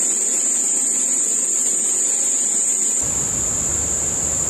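Steady high-pitched chorus of insects droning at one pitch, with a low rumble coming in about three seconds in.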